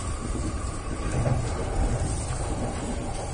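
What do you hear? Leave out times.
Electric commuter train running slowly, heard from inside the driver's cab.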